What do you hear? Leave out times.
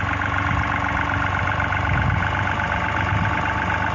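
Small red diesel farm tractor's engine running steadily at low revs as it drags a tined implement through cut grass.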